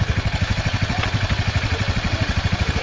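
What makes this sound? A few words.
ATV engine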